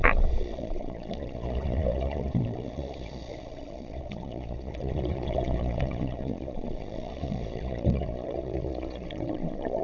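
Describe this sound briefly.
Muffled underwater noise heard through an action-camera housing, with the gurgle of scuba regulator exhaust bubbles.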